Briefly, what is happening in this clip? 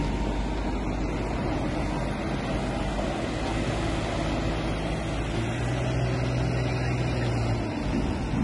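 Farm tractor's diesel engine running hard under load, hauling a trolley heavily loaded with sugarcane. The engine note is steady.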